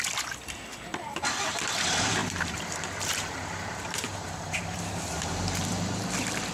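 Water sloshing and splashing as a green plastic gold pan is swirled and dipped in a tub of muddy water, washing off the lighter material. Under it, from about one and a half seconds in, a steady low engine-like hum that fades out near the end.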